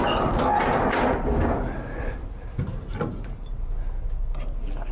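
Heavy steel lid of an offset smoker's cooking chamber being opened and handled, with a sharp metallic knock about a second in, then a few lighter knocks.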